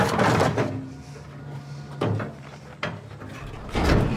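Barred metal cell door and its rusty lock being worked open: scraping and clicks, a sharp click about three seconds in and a heavier clunk near the end.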